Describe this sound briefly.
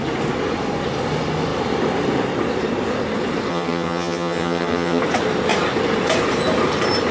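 A steady low mechanical drone that grows slowly louder, with a few sharp clinks as an aluminium stepladder is lifted up out of a manhole, and two short hisses later on.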